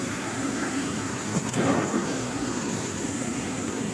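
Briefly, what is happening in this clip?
Automatic TIG welding machine and its equipment running.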